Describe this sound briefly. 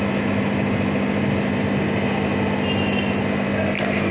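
A steady low electrical hum with a weaker higher tone above it over an even background hiss, broken only by a few faint ticks.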